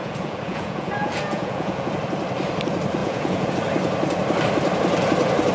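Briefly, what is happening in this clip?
BR Sulzer Type 2 diesel locomotive approaching with a train of coaches.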